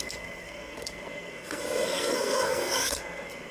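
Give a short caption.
A cardboard jersey box being cut and opened by hand.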